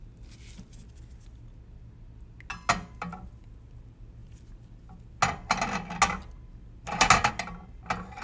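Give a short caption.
Riders of a triple beam balance being slid by hand and clicked into the notches of its beams.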